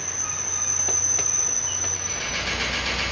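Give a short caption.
A MARC commuter train's horn sounds a multi-note chord in long blasts, with one short blast before the last, as the train approaches and passes.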